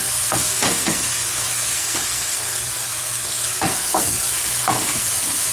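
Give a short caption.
Chopped spices and tomato sizzling in a nonstick frying pan over a gas flame.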